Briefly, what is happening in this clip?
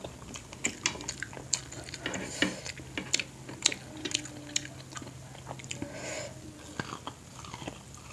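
Close-miked eating of a seafood boil: quiet chewing and mouth sounds, with scattered sharp clicks and cracks as crab shell, mussels and corn are picked apart by hand.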